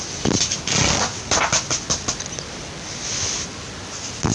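Paper rustling and handling noises from the glossy pages of a hardback annual as it is held and turned. There are several short rustles in the first two seconds, then a sharp tick near the end.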